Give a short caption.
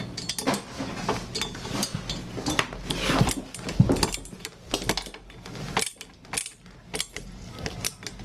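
Phillips screwdriver turning a screw into the steel tube frame of a kid's ride-on kart.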